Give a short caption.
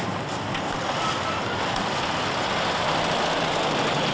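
Steady traffic noise, a continuous rush of passing vehicles.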